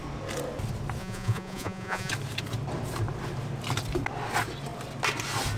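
Bagel dough being worked out of a stainless-steel mixer bowl by hand: scattered scrapes, slaps and clicks of the dough and a plastic scraper against the steel, with two sharper knocks about four and five seconds in, over a steady low hum.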